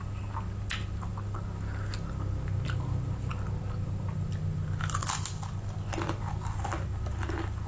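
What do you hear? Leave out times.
Close-miked eating of fried instant noodles with chopsticks: chewing, slurping and crisp crunching bites scattered throughout.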